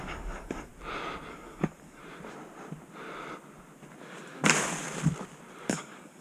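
A hiker's footsteps on a trail with snorting, heavy breathing, and a loud, short rush of noise about four and a half seconds in.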